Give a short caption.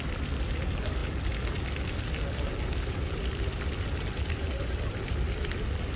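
Steady outdoor background noise: a low rumble with faint distant voices and scattered light ticks.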